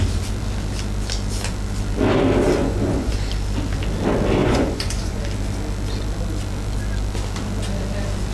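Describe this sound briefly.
Billiard balls striking each other on a carom table: a quick cluster of sharp clicks.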